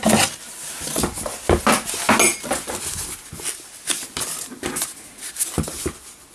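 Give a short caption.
Hands handling cardboard and foam packaging: irregular rustling, scraping and sliding of a cardboard shipping carton and its foam inserts as a watch box is pulled out, with sharp taps and clicks as the hinged presentation box is handled and opened.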